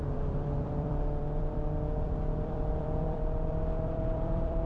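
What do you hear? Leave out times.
Mazda MX-5 Miata ND's 2.0-litre four-cylinder engine and exhaust, heard from the open cockpit, pulling under acceleration.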